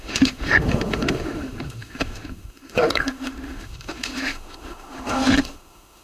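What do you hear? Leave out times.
Underwater rush of water and bubbles as the diver descends.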